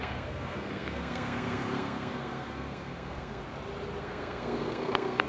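Steady low engine rumble in the background, with two faint clicks about five seconds in.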